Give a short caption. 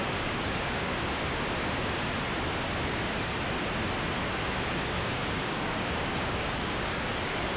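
Loud, steady static-like rushing noise from a toy RC helicopter in flight, its rotors and motors picked up by a lighter spy camera's tiny microphone mounted on it.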